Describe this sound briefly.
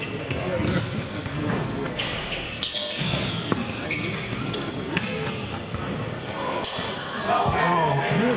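Basketball dribbled and bouncing on a hardwood gym court, with voices of players and spectators carrying through the hall.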